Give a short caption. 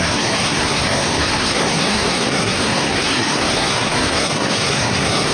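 Steady rushing of a waterfall inside a cave, slowly growing louder.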